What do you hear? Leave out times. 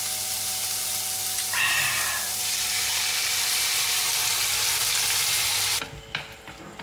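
Clams sizzling as they fry in a stainless-steel pan while wooden chopsticks stir them.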